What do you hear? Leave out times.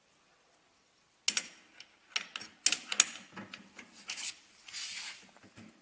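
Clicks and rubbing from an air-bike pedal and its foot strap being handled and adjusted by hand.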